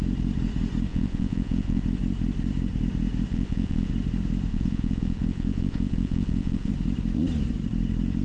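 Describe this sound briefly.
Motorcycle engine idling.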